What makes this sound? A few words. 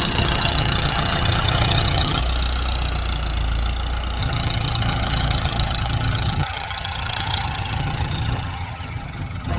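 tractor engine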